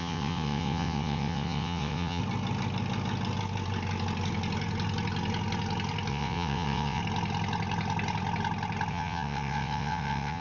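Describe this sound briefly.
Chevrolet C8 Corvette's 6.2-litre LT2 V8 idling steadily while the car creeps backward out of an enclosed car-hauler trailer.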